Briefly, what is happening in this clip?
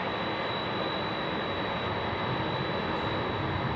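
Jet airliner engines running.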